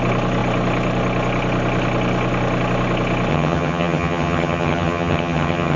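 Engine of a green tree-work machine idling steadily, with no change in speed.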